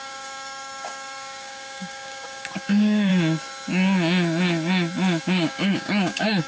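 A woman humming a wordless tune with a wavering pitch, starting about halfway through and ending in several short rising-and-falling notes, over a faint steady electrical hum.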